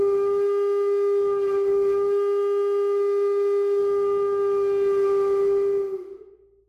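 Black 5 steam locomotive whistle with two knife edges and a long, thin chamber, blown on compressed air. It sounds one long, steady, deep note with an airy hiss for about six seconds, catching with a short glide at the start and dying away near the end.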